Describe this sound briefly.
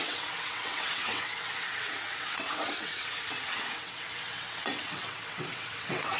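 Raw chicken pieces sizzling in hot oil and masala paste in a metal pan, with a steady hiss.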